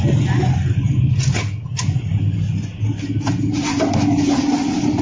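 Foam takeaway boxes being handled, with two sharp clicks about one and a half seconds in and a few faint ticks, over a steady low hum; a steady droning tone joins about halfway through.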